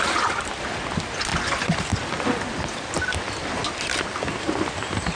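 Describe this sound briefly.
Water trickling and splashing with scattered clicks and knocks as an Atlantic salmon is handled out of a water-filled trap tank into a wooden measuring trough, over a steady rushing hiss of water.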